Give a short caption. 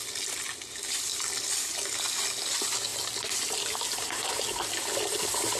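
Caswell bright nickel plating crystals pouring from a plastic bag into a stainless steel pot of hot distilled water: a steady hissing patter of granules hitting the water, with scattered sharper ticks.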